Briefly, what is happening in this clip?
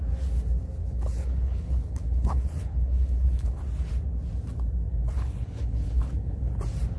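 Hands crushing and scrunching dry, grainy sand-cement mixed with concrete grit in a plastic tub: irregular gritty crunches and scrapes. A steady low rumble runs underneath and is the loudest part.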